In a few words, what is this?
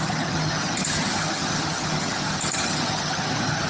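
computer mouse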